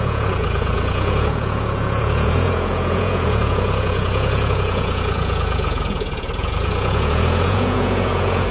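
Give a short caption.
Heavy diesel engine of a tractor running loud and close, its low pitch shifting up and down.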